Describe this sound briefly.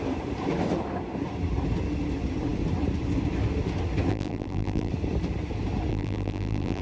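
Passenger train running along the track, heard from the rear of the last carriage: a steady rumble of wheels on rail with occasional clacks over rail joints.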